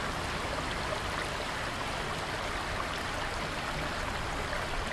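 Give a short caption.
Small stream waterfall: water spilling over rocks into a shallow pool with a steady splashing, babbling rush.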